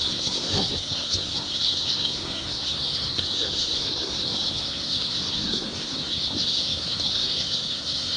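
Near-quiet outdoor ambience: a faint, steady high-pitched chirring hiss, with no distinct events.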